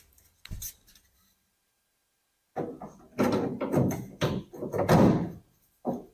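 Clunks and knocks of a plastic-and-metal tail-light assembly being handled against the car's rear body panel. There is a short thump about a second in, then a busy run of knocks and rattles from about three to five and a half seconds in, and one last knock near the end.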